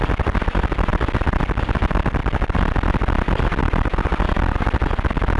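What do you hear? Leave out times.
Loud, steady electrical buzz and crackle from a helmet camera's faulty microphone, drowning out the surroundings.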